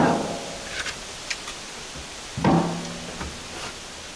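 Knocks and clunks of things being handled and set into a wheelbarrow, each with a short low ring after it: one right at the start and another about two and a half seconds in, with light clicks and taps between.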